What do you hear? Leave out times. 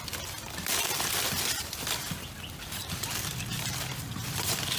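Dry leaf litter and twigs crunching and rustling, with several sharp crackles spread through.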